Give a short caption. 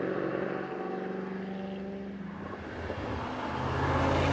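Ford Mustang Shelby GT500's V8 accelerating hard on a race track in several separate passes, its exhaust note rising in pitch through each run.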